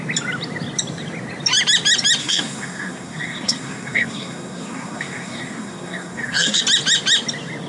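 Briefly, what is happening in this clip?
American kestrel calling.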